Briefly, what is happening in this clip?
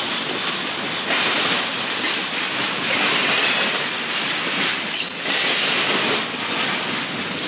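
Double-stack container freight train rolling past close by.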